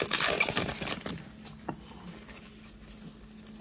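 Foil wrapper of a trading-card pack crinkling and tearing as it is ripped open. The rustling dies away after about a second, leaving a few faint ticks of the cards being handled.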